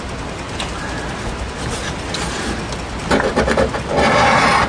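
Coin scratching the coating off a scratch-off lottery ticket, a quick run of short rasping strokes that starts about two-thirds of the way in.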